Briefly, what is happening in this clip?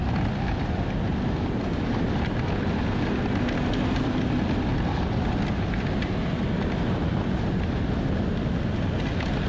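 Snowmobile engine running steadily while riding, its note shifting slightly, buried in heavy wind noise on the microphone.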